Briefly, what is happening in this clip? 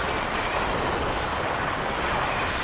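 A steady rushing noise.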